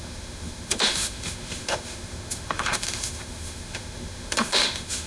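A blunt kitchen knife chopping an onion on a plastic cutting board: a few irregular knocks of the blade against the board, the loudest near the end.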